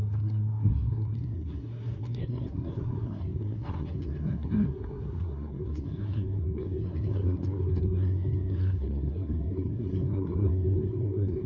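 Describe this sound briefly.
Steady low hum and rumble inside the cabin of a Dash 8-400 airliner waiting on the ground.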